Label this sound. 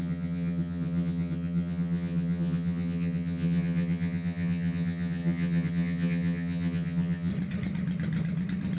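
motorcycle engine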